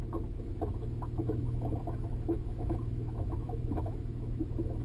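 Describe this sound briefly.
Outboard motor running steadily at slow trolling speed, a constant low hum, with small waves slapping irregularly against the boat's hull.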